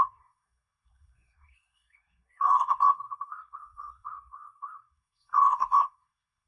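Zebra dove singing: three phrases of quick stuttering cooing notes, the middle one trailing off into a run of short notes.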